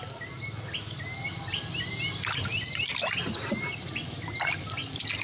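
Small birds chirping over and over in short high notes, over a low steady rumble and a few sharp knocks.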